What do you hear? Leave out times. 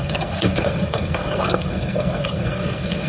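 A steady low hum, with a few sharp clinks and taps of a metal mug and cutlery on a table.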